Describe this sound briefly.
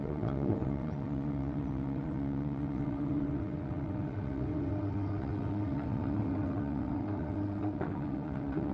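A Komatsu PC200-6 excavator's diesel engine and hydraulics run steadily under load, with a whine whose pitch and strength shift as the boom swings and the bucket digs and dumps. A few sharp knocks come through.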